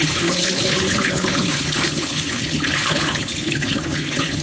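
Water pouring steadily from a plastic jug through a hand net into a stainless kitchen sink, straining baby mullets out of their acclimation water.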